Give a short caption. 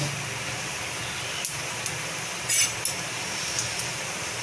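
Cumin seeds crackling in hot oil in a kadai: a few short, sharp crackles and spits scattered over a steady low background.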